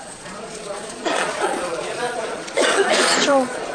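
A person's voice: a few quiet voice sounds, then two short, loud, harsh vocal bursts near the end.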